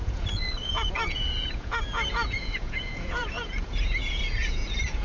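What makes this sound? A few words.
goose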